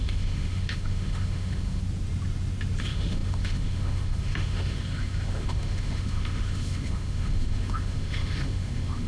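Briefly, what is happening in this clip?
Water lapping and trickling against a small boat's hull over a steady low hum, with scattered light clicks.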